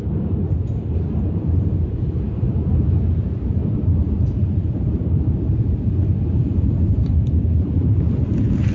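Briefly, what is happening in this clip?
A loud, steady low rumble.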